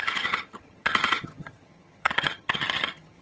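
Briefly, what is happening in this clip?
Wooden mallet blows on a hand chisel driven into the soft core of a jackfruit-wood vase, chipping out the pith.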